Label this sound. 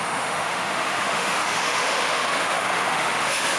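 bus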